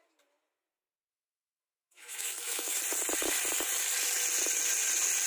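Raw tuna slice laid into hot oil in a nonstick frying pan, setting off a loud sizzle about one and a half seconds in that carries on steadily, with a few soft knocks as the fish is set down. The oil spatters, which the cook puts down to the tuna being fatty.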